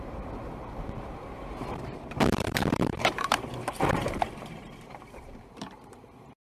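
Car running off a wet road onto the grass verge: steady road noise, then about two seconds of loud knocks and crashes as the car jolts off the road, fading before the sound cuts off suddenly near the end.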